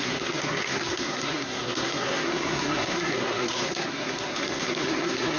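Corn puff extruder running with a steady motor hum, over a dense crackling and crunching from the hot puffed corn tube being pushed out of the die.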